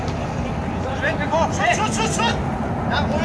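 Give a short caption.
Footballers shouting to each other across a floodlit artificial-turf pitch during play, over a low steady rumble.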